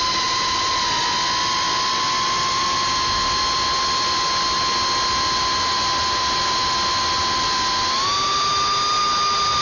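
GEPRC CineLog35 FPV drone's brushless motors and ducted propellers whining steadily under loud rushing noise, as heard from the drone's onboard camera. The whine steps up in pitch about eight seconds in as the motors spin faster.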